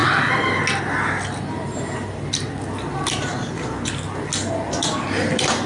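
A person eating rice and dal by hand: chewing and wet mouth sounds as fingers mix rice on a steel plate, with about eight short sharp clicks scattered through.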